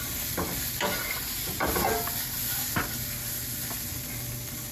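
Wooden spoon stirring shaved Brussels sprouts in a sizzling skillet, with several sharp knocks and scrapes of the spoon against the pan.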